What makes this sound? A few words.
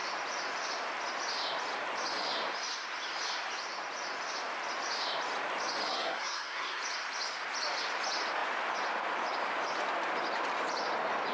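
bird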